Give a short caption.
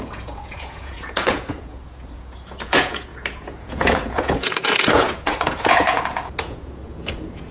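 Gloved hands working rubber coolant hoses loose on a BMW V12 engine: scattered light clicks, knocks and rubbing.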